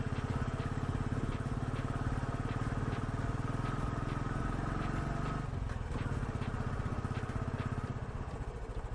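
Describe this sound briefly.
Royal Enfield Classic single-cylinder motorcycle engine running under way at low speed, heard from on the bike.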